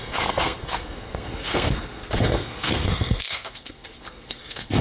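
Footsteps crunching through snow among spruce brush, about nine uneven steps with twigs and branches rustling against clothing.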